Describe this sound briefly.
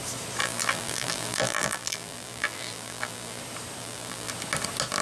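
Small plastic LEGO pieces clicking and snapping together as 1x1 round studs are pressed onto nose cones by hand.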